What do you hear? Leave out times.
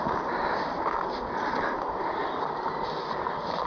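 Footsteps on loose, steep forest ground, with dry leaves and twigs crackling underfoot, in irregular steps.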